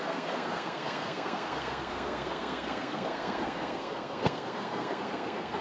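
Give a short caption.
Steady rush of a small river's flowing water.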